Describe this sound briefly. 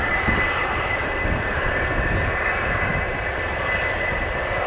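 F-4EJ Kai Phantom II's twin J79 turbojet engines running at taxi power: a steady high-pitched whine over a fluctuating jet rumble.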